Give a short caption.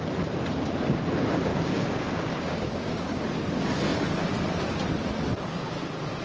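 Sea water rushing and splashing along the hull of a sailing yacht heeled under sail in rough water, with wind gusting across the microphone.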